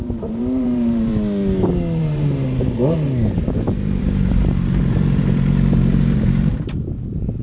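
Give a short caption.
Suzuki GSX-R 600's inline-four engine slowing down, its note falling steadily with two quick throttle blips on downshifts.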